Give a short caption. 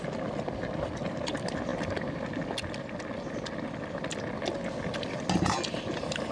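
A big pan of pork back-bone stew bubbling steadily over a burner, with many small clinks of spoons and chopsticks against steel bowls.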